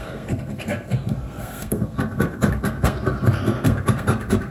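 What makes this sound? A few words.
scratch card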